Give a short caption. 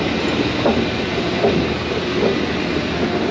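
Escalator running while carrying a rider up: a steady mechanical rumble with scattered light clicks from the moving steps.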